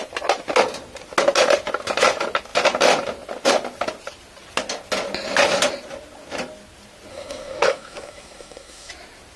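Plastic skincare bottles and a clear plastic tray being set down in a metal mesh drawer: a run of light knocks and rattles, thinning out with a last knock about seven and a half seconds in.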